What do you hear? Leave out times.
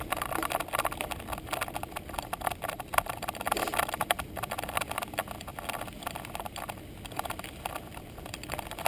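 Bicycle riding over a gravel and dirt trail: tyres crunching and the bike and camera mount rattling over bumps, a steady irregular clatter.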